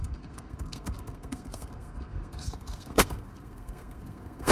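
Typing on a computer keyboard: irregular key clicks, with a louder clack about three seconds in and a couple more near the end.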